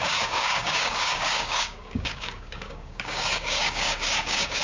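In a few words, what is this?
sandpaper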